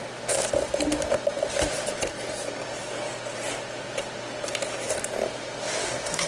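Cardboard jersey box being handled and opened, with scattered light taps, clicks and rubbing of cardboard as the lid is worked off, over a faint steady hum.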